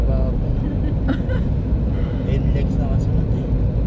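Steady low rumble of road and engine noise inside a moving car's cabin, with faint snatches of voices over it.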